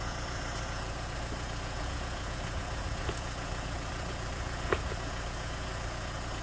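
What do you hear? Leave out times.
Kubota tractor's diesel engine running under power.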